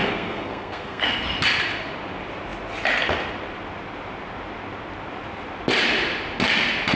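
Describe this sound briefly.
Barbell loaded with 45 kg of bumper plates being worked from the platform: a series of knocks and metallic clinks, some with a short ring from the plates and sleeves. A pause.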